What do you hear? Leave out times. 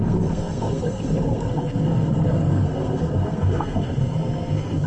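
Scuba diver's exhaled bubbles from the regulator gurgling and rumbling underwater. The bubbles come in irregular surges.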